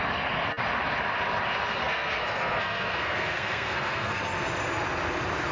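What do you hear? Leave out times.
Jet airliners on landing approach.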